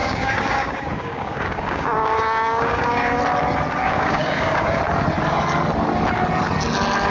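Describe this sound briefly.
Race cars passing one after another at speed, four engine notes in turn, each bending in pitch as the car goes by.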